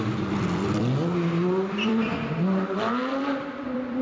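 Porsche 911 GT3's flat-six accelerating hard away, its pitch climbing in steps through quick upshifts.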